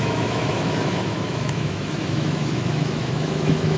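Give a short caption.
A motor running steadily: an even low hum under a wash of background noise.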